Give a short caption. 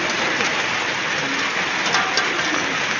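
Steady rain falling, with many sharp drop ticks scattered through it.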